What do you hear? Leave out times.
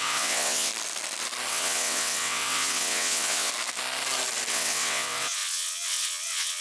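Black & Decker corded electric string trimmer running steadily as it cuts through thick grass, its motor whine wavering slightly in pitch under the load.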